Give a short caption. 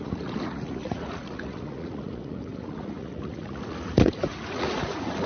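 River current rushing with wind buffeting the microphone.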